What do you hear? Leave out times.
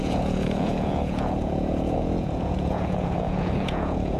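Motorcycle engine running under way, heard from the rider's own camera.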